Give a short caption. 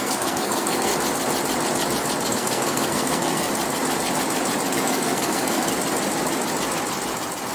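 Multi-head Shengming sequin embroidery machine running, its needles stitching in a fast, even clatter.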